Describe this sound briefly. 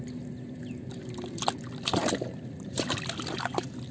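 Water trickling and pouring into a muddy pit trap.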